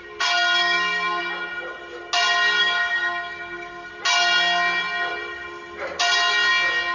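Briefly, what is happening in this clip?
Church bells in a brick belfry ringing.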